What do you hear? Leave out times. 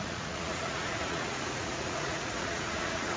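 High-pressure water jets of a Mark VII AquaJet car wash spraying a car, making a loud, steady hiss of rushing water with a faint steady hum underneath.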